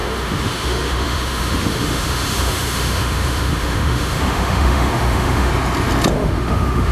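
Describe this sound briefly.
John Deere tractor running steadily while its rear flail mower cuts long dry grass: a low diesel engine rumble under a steady rushing noise.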